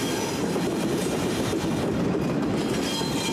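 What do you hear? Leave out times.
Double-stack intermodal well cars rolling slowly past on jointed track, steel wheels squealing against the rail in shifting high tones over a steady rumble, with clicking at the rail joints.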